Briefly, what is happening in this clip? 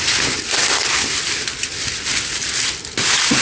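Leafy bush stems and foliage rustling and crackling as they are pulled and handled by hand.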